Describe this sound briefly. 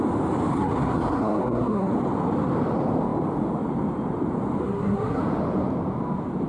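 Electric street trams running on street track: steady rolling wheel-on-rail noise with a rising motor whine at times and scattered clicks over rail joints.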